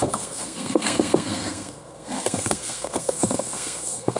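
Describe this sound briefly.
A cardboard toy box with a clear plastic window being handled and turned over in the hands.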